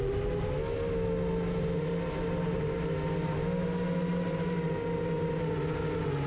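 Steady hum of an FPV racing quadcopter's four DYS 2205 2300KV brushless motors and propellers in cruise, heard from the quad's own onboard camera, wavering slightly in pitch and rising a little near the end as the throttle changes.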